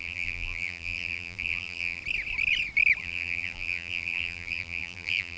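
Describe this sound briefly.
Blue-cheeked bee-eaters calling: a continuous chorus of many short, high calls overlapping without a break, with now and then a louder call from a nearer bird.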